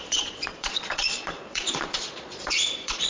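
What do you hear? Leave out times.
A fast table tennis rally.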